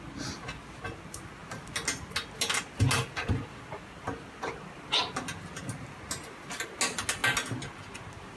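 Irregular light clicks and taps of a dog's claws and paws against a glass chair and tiled floor, with a dull thump about three seconds in.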